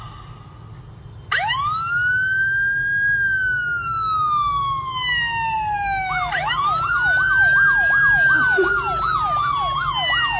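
Siren sound played from a smartphone speaker: about one and a half seconds in, a long wail rises and then slowly falls, then a second rise breaks into a fast up-and-down yelp of about three warbles a second before fading out.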